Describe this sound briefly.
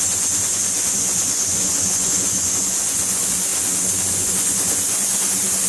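Ultrasonic cleaning tank running with its water circulating: a steady hiss with a low hum underneath.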